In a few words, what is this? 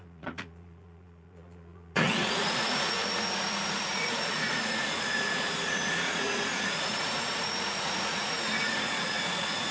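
table saw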